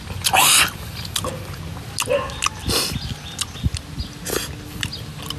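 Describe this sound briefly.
Close-up eating sounds: a metal spoon clicking and scraping against a crab shell, sharp crunches and clicks, and slurping and chewing.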